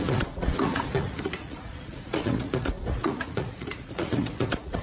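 Semi-automatic KN95 mask ear-loop spot-welding machine cycling: a quick, uneven run of sharp mechanical clicks and clacks, several a second, from its pneumatic head and loop-feed mechanism.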